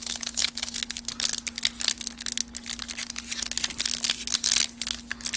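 Foil wrapper of a baseball card pack crinkling and tearing as it is peeled open by hand, a dense, irregular crackle throughout.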